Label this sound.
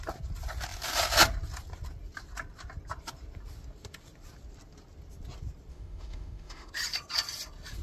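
scraping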